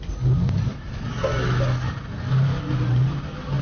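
Hip-hop beat between lines of the rap hook: a deep bass line of held notes that step between a few pitches, with a short vocal fragment in the middle.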